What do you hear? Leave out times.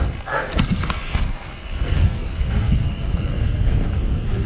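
Wind rushing over an action camera's microphone as a mountain bike rolls fast down a grassy moorland trail, a steady low rumble.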